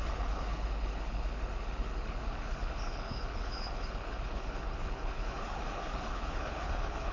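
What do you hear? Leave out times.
Passenger train moving along the far platform.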